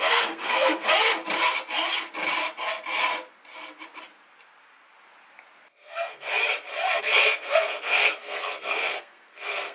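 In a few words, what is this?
hand saw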